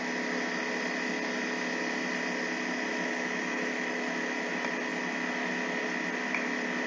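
Steady electrical hum with a faint hiss under it, made of several fixed tones and unchanging throughout. A single faint click about six seconds in.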